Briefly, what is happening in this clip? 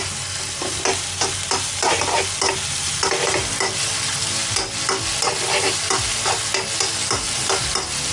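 Shrimp and chopped sausage sizzling in olive oil in a metal wok, stirred with a metal slotted spatula that clicks and scrapes against the pan many times.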